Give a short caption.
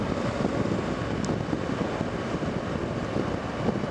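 BMW R1200GS Adventure's boxer-twin engine running on the move, mixed with wind and road noise.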